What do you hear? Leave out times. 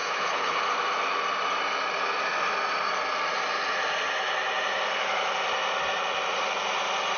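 Radio-controlled models' motors and gear drives running steadily, a whine made of several tones that shifts a little in pitch now and then.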